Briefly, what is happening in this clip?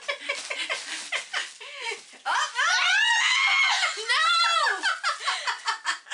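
Women laughing and squealing.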